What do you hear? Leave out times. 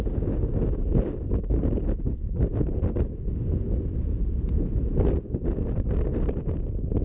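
Wind buffeting an action camera's microphone.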